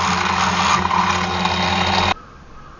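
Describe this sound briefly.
Benchtop drill press running steadily.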